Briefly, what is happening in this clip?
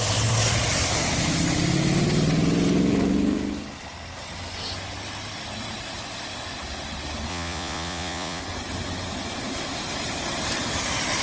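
Trucks and lorries driving through deep flood water, their diesel engines running under the rush and splash of water pushed aside by the wheels.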